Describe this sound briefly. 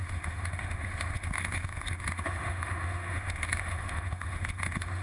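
Riding noise from a mountain bike on a gravel track, picked up by a seatpost-mounted camera: a steady rumble of wind on the microphone with the rear tyre crunching over gravel.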